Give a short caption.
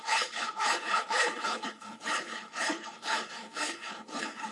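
A hand file rasping across the grip of a wooden rifle stock in quick back-and-forth strokes.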